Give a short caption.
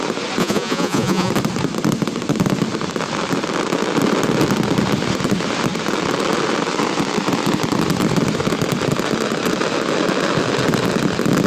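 Fireworks display going off in a dense barrage.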